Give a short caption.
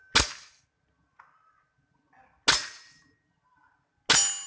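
Gas-powered airsoft Glock 17 pistol firing about fourteen shots at irregular intervals, often in quick pairs, with steel plate targets clanging and ringing on after many of the hits.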